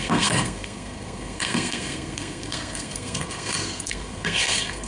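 A fork scooping egg salad (mashed hard-boiled eggs with mayonnaise) out of a bowl and dropping it onto sandwich bread: a series of short scrapes and taps, the loudest about half a second in.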